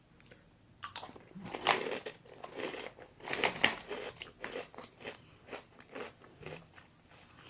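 A person biting into and chewing a crunchy wheat snack: a run of dry, irregular crunches starting about a second in and fading near the end.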